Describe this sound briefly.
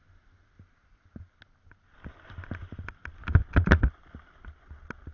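Snowboard riding over snow.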